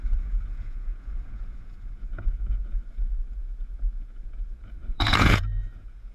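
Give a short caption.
Mountain bike descending a bumpy dirt trail, heard from a camera on the rider: a steady low rumble of wind and vibration with the bike rattling, broken by sharp knocks as it hits bumps.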